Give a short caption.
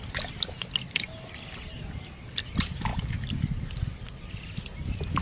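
Wet squelching and small water splashes from hands peeling the skin off raw squid in a metal basin of water, with irregular short clicks and squishes.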